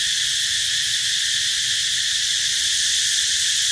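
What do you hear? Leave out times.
Loud, steady chorus of insects: a continuous high-pitched buzzing that runs on without a break.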